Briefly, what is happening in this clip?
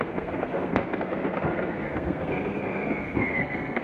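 New Year's fireworks going off across a city: a continuous dense crackle of many overlapping pops and bangs.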